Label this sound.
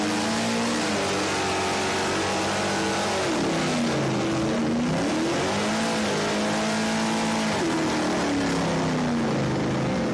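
truck burnout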